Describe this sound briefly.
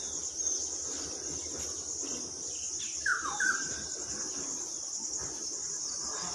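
Steady, high-pitched insect drone.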